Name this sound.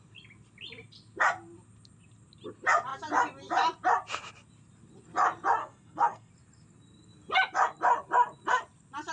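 dog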